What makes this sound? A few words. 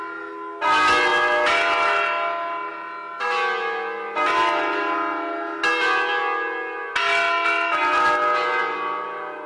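church bells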